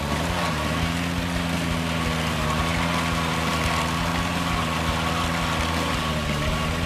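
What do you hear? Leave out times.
Ventrac 4500 compact tractor's engine running steadily while driving its trencher attachment through a giant pumpkin.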